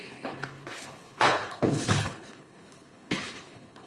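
Handling knocks: a few thumps and clacks as objects are moved about and set down, the loudest cluster about a second and a half to two seconds in and one more near the end.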